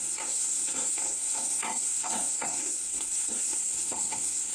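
Onions and garlic sizzling in hot oil in a nonstick kadai, stirred with a wooden spatula that scrapes and knocks against the pan about two to three times a second.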